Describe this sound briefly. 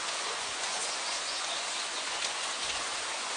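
Steady rain falling, drops pattering on a surface.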